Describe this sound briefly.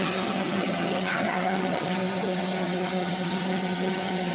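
A steady droning hum holding a few fixed tones, with faint murmuring voices from the crowd now and then.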